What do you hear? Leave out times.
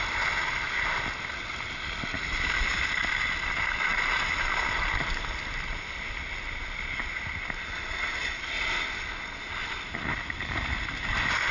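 Skis sliding and scraping on packed snow, a steady hiss that rises and falls, with wind on the microphone.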